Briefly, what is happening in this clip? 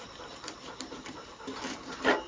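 A knife scraping scales off a bluegill in short, repeated strokes.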